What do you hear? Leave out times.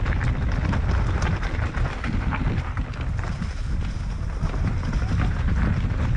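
Wind buffeting the microphone of a mountain bike ride camera, a constant low rumble, with frequent short clicks and rattles of the bike riding over a rough trail.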